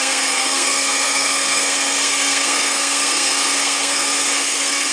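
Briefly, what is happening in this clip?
Electric hand mixer with a whisk attachment running steadily, beating egg whites until they are frothy for meringue.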